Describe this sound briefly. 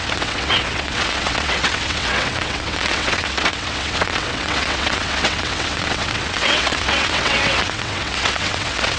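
Dense crackling and hiss over a steady low electrical hum, the surface noise of an old recording.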